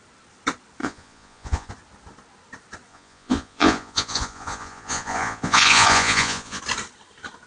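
Gloved hands handling a wooden beehive box, its top-bar frames and a piece of comb. Scattered light knocks and clicks, then a second or so of louder rubbing handling noise about six seconds in.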